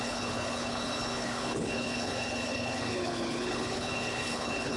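Steady whirring hum of an electric motor, its pitch dipping briefly and recovering about three seconds in, with one sharp click about two seconds in.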